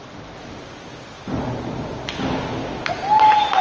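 A diver entering the pool with a short splash about one and a half seconds in. A few sharp claps follow, then a short steady high note from the stands near the end, the loudest part.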